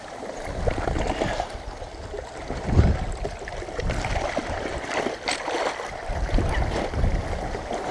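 Shallow river water sloshing and gurgling around a wet plastic sheet holding a wels catfish, with the sheet rustling and crackling in irregular swells, sharpest near the end.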